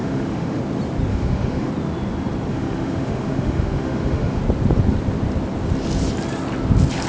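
Wind buffeting the microphone with a steady low rumble, then near the end a short hissing splash as a thrown cast net lands on the water.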